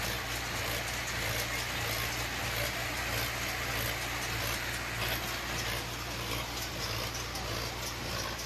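Agrizone AZ 984 square baler working straw, driven by a tractor's PTO: the tractor engine runs steadily under load with the baler's mechanism running over it in a continuous mechanical din.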